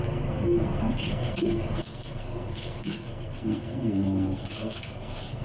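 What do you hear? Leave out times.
Kitchen knives chopping crispy fried pork on a wooden chopping board: irregular crisp strikes.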